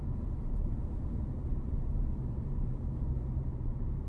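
Road noise inside a car cruising on a highway: a steady low rumble with a constant hum under it.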